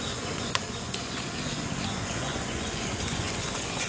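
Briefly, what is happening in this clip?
Steady high-pitched insect chorus over a general outdoor hiss.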